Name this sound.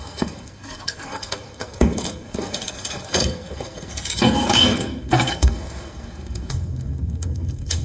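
wood stove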